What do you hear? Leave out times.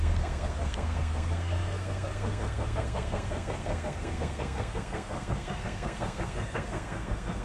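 A car driving along the dirt road by the level crossing.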